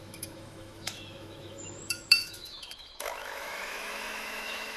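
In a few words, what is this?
hand mixer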